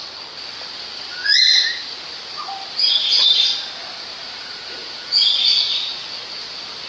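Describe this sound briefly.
Small songbird chirping: short, high, sharp notes in five quick bursts.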